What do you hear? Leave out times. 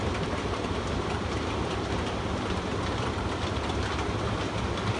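A long train of OO gauge model brake vans rolling along the layout track.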